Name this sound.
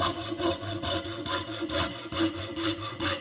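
coping saw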